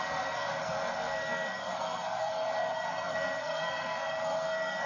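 Vacuum cleaner running: a steady motor whine over a rush of air.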